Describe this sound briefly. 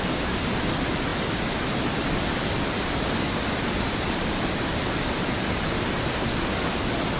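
Steady roar of a flooded river's rushing water: an even, unbroken hiss across all pitches.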